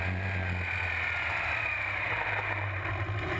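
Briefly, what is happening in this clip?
A 1450 hp supercharged alcohol engine in a drag boat running at low speed.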